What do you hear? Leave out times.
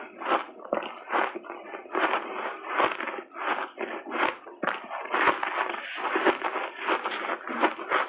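Close-miked crunching and chewing of a big mouthful of refrozen shaved ice: a dense, irregular crackle of ice crystals breaking between the teeth.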